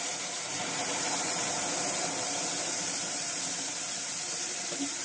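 Hot water poured into a hot kadhai of ghee-roasted wheat flour, setting off a loud sizzling hiss that starts suddenly and keeps up steadily as the water boils in the hot fat: the stage where water goes into the roasted atta for halwa.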